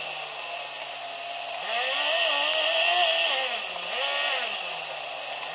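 A car engine heard faintly from inside the cabin, its note rising and falling as the car speeds up and slows. The pitch sinks and holds low at first, climbs about two seconds in, dips and climbs again, drops back, and rises once more near the end.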